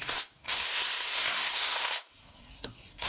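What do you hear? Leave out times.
Power tool run in loud bursts, driving the camshaft timing-sprocket bolts tight on a motorcycle engine.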